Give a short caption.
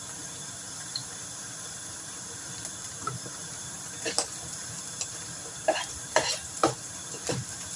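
Sliced bitter gourd sizzling in hot oil in a wok, with scattered clicks and scrapes of a slotted spoon against the pan as the slices are stirred and lifted out.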